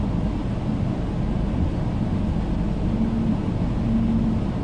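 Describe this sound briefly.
Shanghai Metro Line 4 train running between stations, heard from inside the passenger car: a steady low rumble of wheels on track and running gear.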